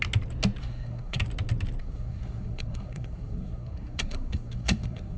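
Typing on a computer keyboard: irregular key clicks in short runs with pauses between them.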